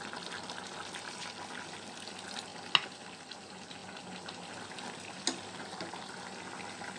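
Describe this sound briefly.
Squid adobo sauce simmering in the pan, a steady bubbling hiss. A few sharp clicks of a utensil against the dishes come through it.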